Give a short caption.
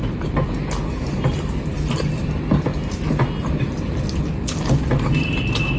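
Wet, irregular clicks and squelches of fingers mixing curry-soaked rice and chicken on a plate, with chewing sounds as a handful is eaten.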